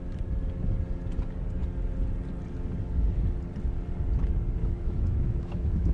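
Wind buffeting the microphone over the steady hum of a boat motor.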